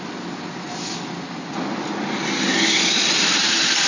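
RC car running on a concrete floor: a whirring hiss of its motor and tyres that grows loud about two seconds in.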